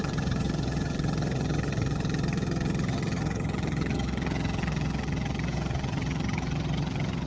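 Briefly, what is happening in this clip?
Petrol engine of a tracked remote-control mower (EGN EG750) running steadily while the mower cuts grass.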